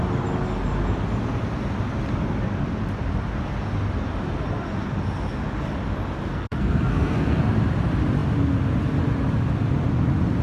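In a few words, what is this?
traffic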